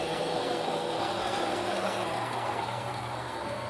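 Radio-controlled 1/14-scale 8x8 military truck running slowly while towing a loaded lowboy trailer: a steady mechanical hum with several tones that drop slightly in pitch about a second in.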